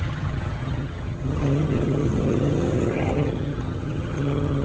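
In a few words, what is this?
car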